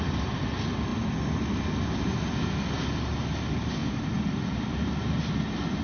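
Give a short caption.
Passenger carriages rolling slowly past: a steady rumble of wheels on the rails.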